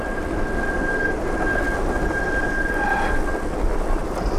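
Super73 electric bike riding along a bumpy dirt trail: a steady, rough rumble of tyres and bumps, with a thin, steady high whine that stops about three-quarters of the way through.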